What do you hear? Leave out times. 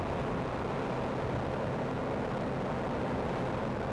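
Gaz'aile 2 light aircraft in cruise, heard from inside the cockpit: a steady drone of engine, propeller and airflow with a constant low hum.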